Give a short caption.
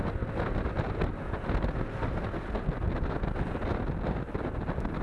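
Steady rush of wind on the microphone of a moving motorcycle, with the motorcycle's engine and road noise underneath.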